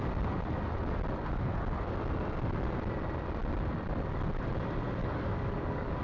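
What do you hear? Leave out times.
2010 Triumph Bonneville T100 motorcycle riding at road speed: its parallel-twin engine running under loud, steady wind rush on the microphone.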